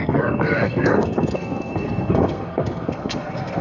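Golf cart moving along a paved path, rattling, with a few sharp knocks.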